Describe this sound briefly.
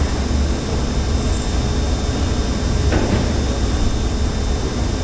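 Loud, steady low rumble with a faint high whine and a few knocks.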